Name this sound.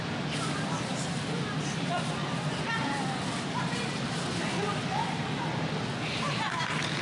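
room ambience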